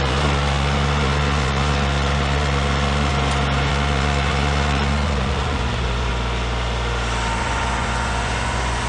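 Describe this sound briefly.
Kioti 35-horsepower compact tractor's diesel engine running at a distance.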